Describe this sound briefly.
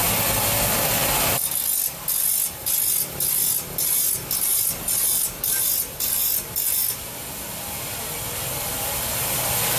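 Bench grinder wheel grinding the teeth of a steel bandsaw blade.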